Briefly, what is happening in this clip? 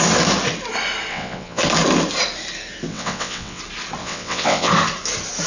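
Knife blade slicing through packing tape along the seams of a cardboard box in several scratchy strokes.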